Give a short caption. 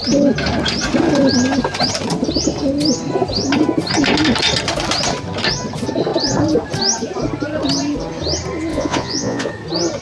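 Racing pigeons cooing in the loft, with wing flaps and clattering against the wooden boxes now and then.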